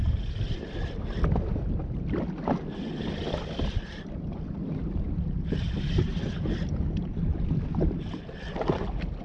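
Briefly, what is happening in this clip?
Wind buffeting the microphone of a jetski drifting on open sea, with water slapping against the hull and scattered knocks and clicks.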